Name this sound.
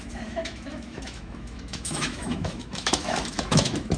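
dog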